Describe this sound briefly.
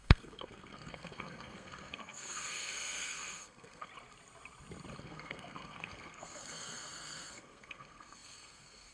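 Scuba regulator breathing underwater.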